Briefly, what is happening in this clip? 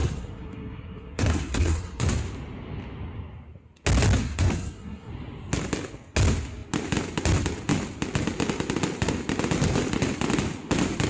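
Aerial fireworks shells bursting in loud, sharp bangs.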